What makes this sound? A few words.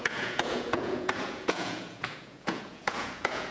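knocking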